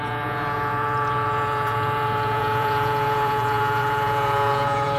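Navage powered nasal irrigator's small electric motor pump running with a steady hum during a saline rinse cycle.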